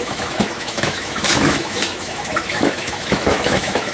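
A cardboard shipping box being opened and handled: rustling and crinkling of cardboard and packing, with scattered knocks and clicks.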